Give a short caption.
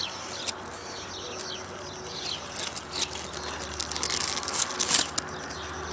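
Birds chirping over and over, many short high calls, above a low steady hum.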